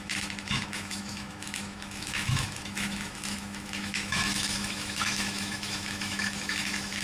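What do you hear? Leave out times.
Popcorn kernels popping in hot oil in a lidded pan.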